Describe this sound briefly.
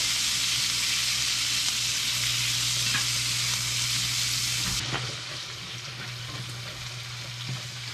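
Sliced pork belly frying with onions in a hot pan.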